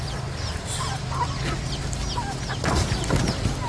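Chickens clucking, with many short high falling calls throughout, and two sharp knocks about three seconds in, half a second apart.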